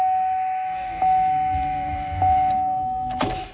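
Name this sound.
car chime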